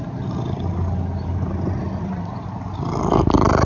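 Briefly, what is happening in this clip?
Domestic cat purring steadily right at the microphone, a continuous low rumble.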